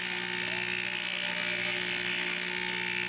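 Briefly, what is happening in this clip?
Fog machine's small electric fluid pump running with a steady hum, straining but moving too little fog juice: not enough flow.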